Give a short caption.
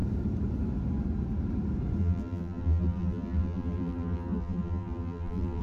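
Cabin noise inside a Boeing 737 MAX 8: a steady, loud rumble of the CFM LEAP-1B engines and airflow, with a faint steady whine, as the airliner arrives at the airport.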